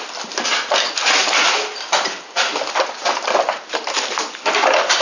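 Footsteps crunching in a slow walking rhythm, about two steps a second.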